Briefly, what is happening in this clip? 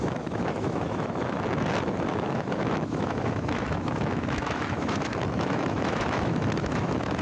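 Loud, steady wind buffeting the microphone of a motorcycle in motion, with the bike's engine running underneath.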